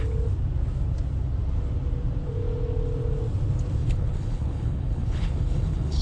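Steady low road rumble inside a moving car. Over it, a phone's ringback tone sounds twice while a call is being placed: once briefly at the start and once for about a second a little before the middle.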